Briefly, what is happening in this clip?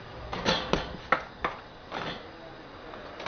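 Metal dough scraper knocking on a floured board and dough pieces dropped into the metal pan of a bench scale as dough is divided and weighed: irregular sharp knocks and clatters, some in quick clusters.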